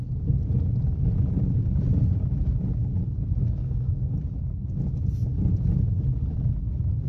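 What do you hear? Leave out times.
Car driving on a rough dirt track, heard from inside the cabin: a steady low rumble of engine and tyres on the uneven ground, with a few brief knocks.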